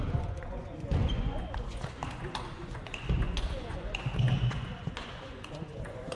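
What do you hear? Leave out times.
Table tennis rally in a sports hall: sharp clicks of the celluloid ball off bats and table, with a few loud thumps of players' feet on the floor and short high squeaks of shoes.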